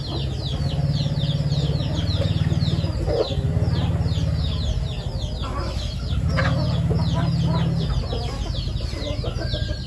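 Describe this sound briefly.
Chickens feeding in a flock.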